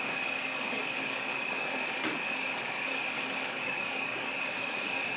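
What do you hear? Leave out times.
Electric mini food chopper running steadily with a high motor whine while pressed down by hand.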